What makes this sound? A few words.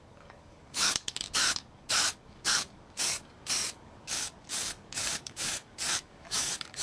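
spray can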